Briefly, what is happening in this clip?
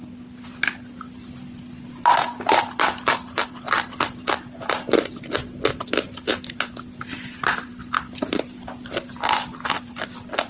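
Hard, half-roasted grey clay being bitten and crunched.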